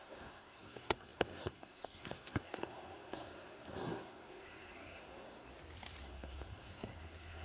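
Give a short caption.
Small birds chirping: many short high chirps and a few quick trills, repeated throughout.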